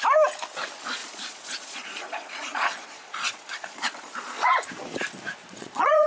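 Dogs barking while they play: a sharp bark right at the start, a short one about four and a half seconds in, and a longer, louder one near the end.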